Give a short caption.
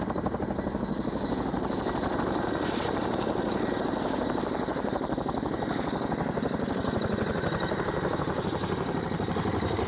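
Boeing Chinook tandem-rotor helicopter coming in low to land.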